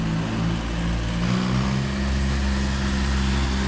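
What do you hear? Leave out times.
City street ambience.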